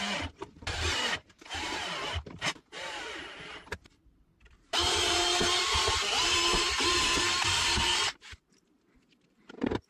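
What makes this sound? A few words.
electric motor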